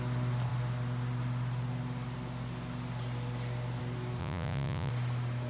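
A steady low mechanical hum with a few fainter overtones, unchanging throughout.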